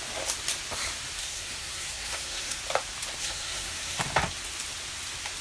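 An oracle card deck being shuffled by hand: scattered soft card taps and flicks, the loudest a short cluster about three-quarters of the way through, over a steady background hiss.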